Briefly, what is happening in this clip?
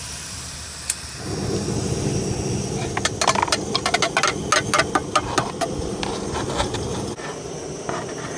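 Knife and utensils clinking and tapping on a steel canteen cup and plastic cutting board as diced Spam is scraped into the cup.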